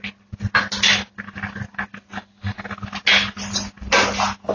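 Wooden spatula scraping and shifting raw chicken pieces in a pan. There are short scratchy rustles about a second in, and again several between three and four and a half seconds, over a faint steady low hum.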